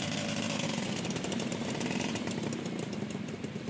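Yamaha V80's small two-stroke single-cylinder engine running with a buzzy, rapid firing note, its speed rising and falling a little in the first couple of seconds. Other small motorcycle engines run alongside.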